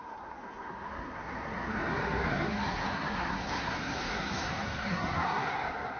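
EMR Intercity Class 222 Meridian diesel multiple unit passing close by at speed. Engine hum and wheels on rails swell over about two seconds and hold while the carriages go by, with a high hiss in the middle, then fade near the end.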